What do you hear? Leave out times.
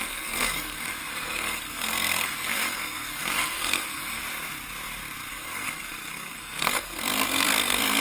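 Off-road motorcycle engine revving up and down as it is ridden hard over trail.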